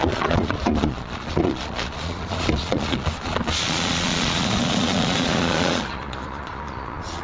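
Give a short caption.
Rubbing and scrubbing on a car's bodywork during a hand wash, a scratchy sound made of many quick strokes.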